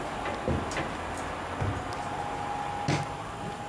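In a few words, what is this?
footsteps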